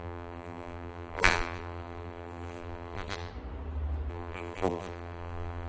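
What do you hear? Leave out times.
Steel lathe chuck parts knocking and clinking as they are handled, turned and set down on a bench.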